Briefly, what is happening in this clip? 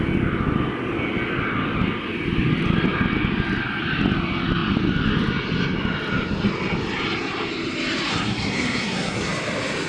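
Airliner engines running loud and steady as a plane passes close by.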